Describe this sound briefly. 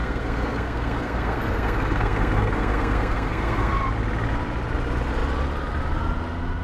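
Inline-four superbike engine under way, its pitch rising again and again as it accelerates through the gears, over road and wind noise.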